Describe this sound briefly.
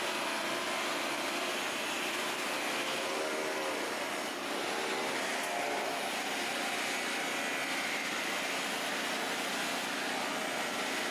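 Steady mechanical drone of machinery running at a demolition site.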